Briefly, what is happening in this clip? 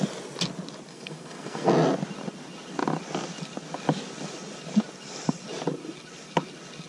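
Scattered small knocks and clicks of a spinning rod and reel being handled in an inflatable boat while a lure is retrieved.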